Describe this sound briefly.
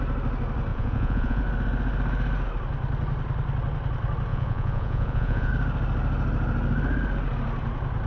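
Motorcycle engine running as the bike is ridden slowly, a heavy low rumble throughout with its note rising and falling slightly a few times.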